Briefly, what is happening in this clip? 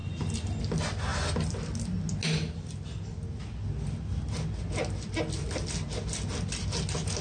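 Large kitchen knife slicing through raw meat on a wooden cutting board: repeated sawing, scraping strokes, with a few sharp knocks of the blade or hand against the board.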